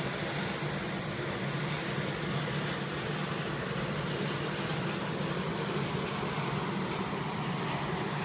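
Steady low mechanical hum over a faint even hiss, unchanging throughout.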